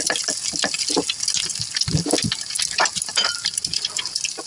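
Quail eggs frying in hot oil in a small pan: a steady sizzle with many quick crackles and pops.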